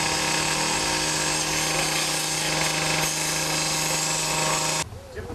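Angle grinder cutting through the sheet-metal body of a crashed car, a loud steady whine that cuts off suddenly about four and a half seconds in.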